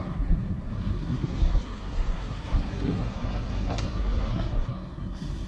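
Cat 225DLC excavator's diesel engine running steadily at idle, with a few sharp metallic clanks and knocks over it.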